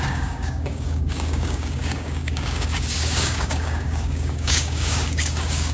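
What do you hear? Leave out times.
Rustling and crinkling handling noise as a ribbon-trimmed banner is unwrapped and unfolded, with a few sharper crinkles, over a steady low hum.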